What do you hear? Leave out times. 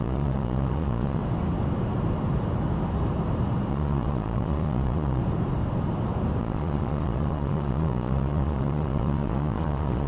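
Steady cabin noise inside an Embraer ERJ-145 regional jet: an even, mostly low rumble from its rear-mounted Rolls-Royce AE 3007 turbofans, with a faint steady whine over it.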